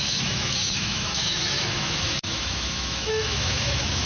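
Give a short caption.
Handheld angle grinder grinding the welded edges of a sheet-steel cabinet: a harsh grinding noise over the motor's steady hum, breaking off and biting in again several times.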